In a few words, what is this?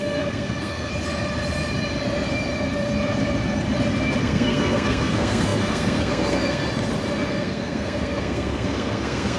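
freight train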